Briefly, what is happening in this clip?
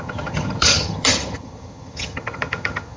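Ratchet wrench with a socket extension fitting spark plugs into the cylinder head. It gives short spells of ratchet clicking and several sharp metal clicks, some in close pairs.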